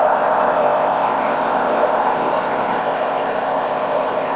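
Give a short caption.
Hydraulic pump and drive of an RC model Liebherr 926 Compact excavator running with a steady mechanical whine. A few faint short high squeaks come over it.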